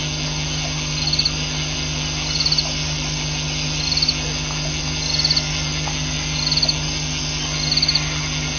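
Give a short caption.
Night chorus of frogs and insects at a waterhole.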